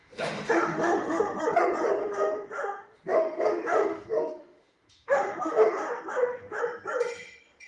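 Dogs barking rapidly in three long runs with short pauses between them.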